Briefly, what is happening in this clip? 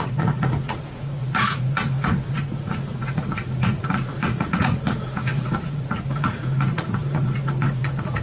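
A screwdriver turning the mounting screws of a CPU heatsink-fan housing down to hand tight, with irregular light clicks and scrapes of the metal tip in the screw heads and a few sharper clicks. A steady low hum runs underneath.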